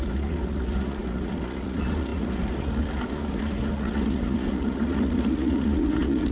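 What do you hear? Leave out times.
Noise of riding a bicycle along a road: wind gusting on the microphone, with a few clicks.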